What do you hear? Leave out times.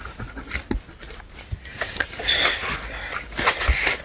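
Pen marking a paper workbook page: faint, scattered scratchy strokes.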